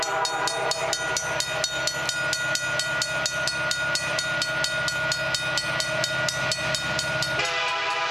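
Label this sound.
train horn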